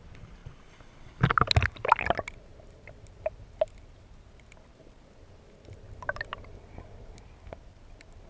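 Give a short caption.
Underwater sound picked up through an action camera's waterproof housing: scattered faint clicks and crackles.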